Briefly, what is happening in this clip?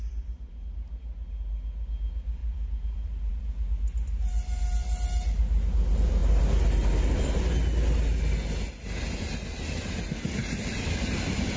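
A 2M62U twin-section diesel locomotive, with two-stroke V12 diesels, hauls a freight train past.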